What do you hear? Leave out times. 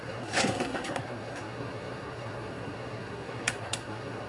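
Sharp clicks and a short clatter of a small metal stapler being handled and lined up on a leather belt keeper.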